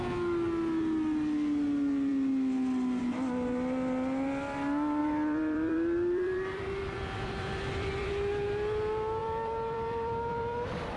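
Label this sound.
motorcycle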